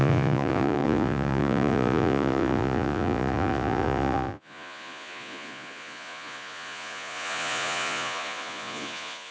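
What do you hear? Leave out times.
1987 Mercedes G-Wagen 240GD's four-cylinder diesel engine accelerating, its pitch climbing and dropping back as the manual gearbox is shifted. The sound is cut together from several short clips that break off suddenly, some carrying mostly a rushing road and wind noise.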